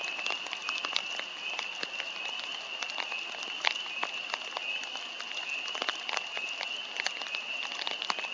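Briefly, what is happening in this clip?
Rain falling, with irregular single drops ticking sharply close to the microphone, likely on the poncho covering the camera. Behind it runs a steady high-pitched drone.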